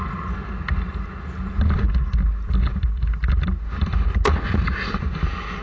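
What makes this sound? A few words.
paramotor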